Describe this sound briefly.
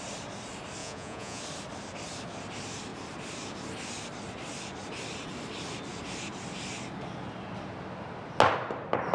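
Chalkboard duster rubbing chalk off a blackboard in repeated wiping strokes.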